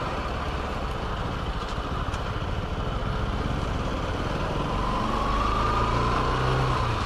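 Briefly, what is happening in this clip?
Motorcycle engine running under way, with road and wind noise.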